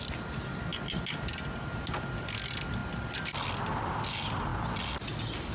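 Hand socket ratchet clicking in short runs as the bolts holding the intercooler are undone.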